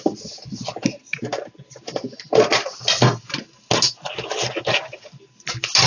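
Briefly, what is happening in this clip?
Hands opening a cardboard trading card box and handling its packaging: a run of knocks and taps against the box and table, with scraping between them.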